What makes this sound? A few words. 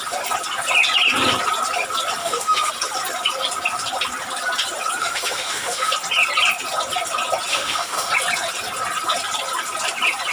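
bulbul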